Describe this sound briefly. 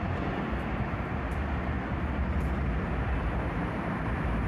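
Steady low rumbling background noise.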